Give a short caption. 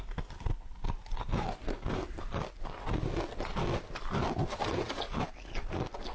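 Close-up crunching and chewing of packed crushed ice dusted with matcha powder, bitten off in chunks: a dense, irregular run of crisp crunches with no letup.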